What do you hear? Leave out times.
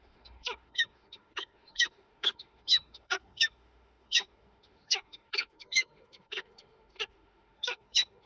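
Peregrine falcons calling during a food pass between the pair.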